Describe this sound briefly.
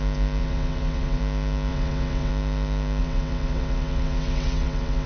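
Low steady electrical hum with faint hiss.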